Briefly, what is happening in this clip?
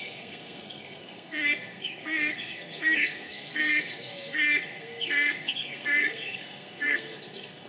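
Mallard quacking in repeated series of short calls.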